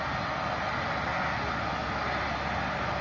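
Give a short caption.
Steam escaping from Battle of Britain class steam locomotive 34081 '92 Squadron' with a loud, steady hiss.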